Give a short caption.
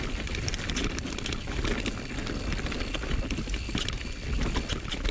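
Rocky Mountain Slayer mountain bike running down a dirt singletrack: tyres rolling over dirt and roots, with the bike rattling and clattering over bumps, under a steady rush of wind on the microphone.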